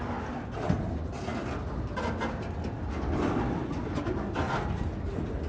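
Freight train moving slowly, a GP15-1 diesel locomotive shoving its cars: a steady low rumble with scattered clanks and clicks from the cars and wheels.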